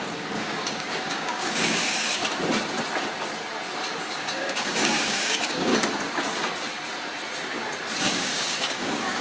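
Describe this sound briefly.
Automated lighter assembly and testing machinery running steadily with a mechanical clatter.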